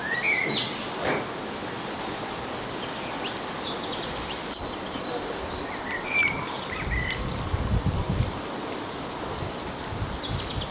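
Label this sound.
pouring water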